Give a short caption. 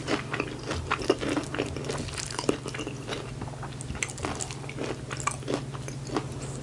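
Close-miked eating of a crispy battered onion ring: crunching bites and chewing, in an irregular run of crisp cracks.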